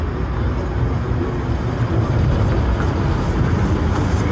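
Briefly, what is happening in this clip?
Road traffic.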